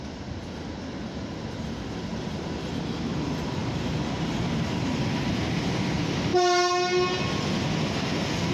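An ET22 electric freight locomotive hauling flat wagons runs past close by, its running and wheel noise growing louder as it nears. About six and a half seconds in, one short horn blast sounds, then the wagons keep rolling past.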